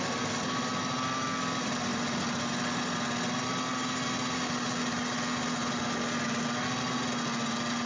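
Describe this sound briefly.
Vintage two-stroke snowmobile engine running at a steady high pitch under way, with small rises and falls in revs.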